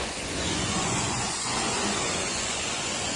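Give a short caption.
Carpet-cleaning extraction wand working over carpet: a steady rushing hiss of spray and vacuum suction.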